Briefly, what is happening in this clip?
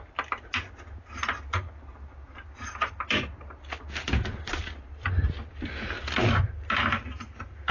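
Clicks and knocks of a hand working the rotary knob of a boat's battery kill switch, trying to turn it on.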